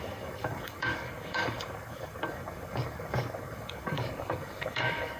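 Wooden spatula knocking and scraping against a frying pan while stirring sautéed mushrooms and bell pepper. The clicks come irregularly, with sharper knocks about half a second in, again half a second later, and near the end.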